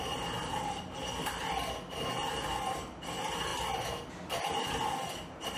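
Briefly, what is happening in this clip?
Hand hacksaw cutting through a rod held in a bench vise.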